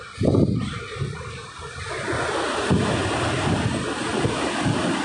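Passenger train running: a steady rumble and rattle of the carriage, with uneven low knocks from the wheels on the track. A loud thump about half a second in.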